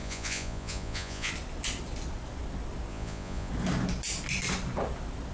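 Cardboard hockey card box being handled and opened by hand: scattered light scrapes and clicks, with a short burst of louder scrapes about four seconds in.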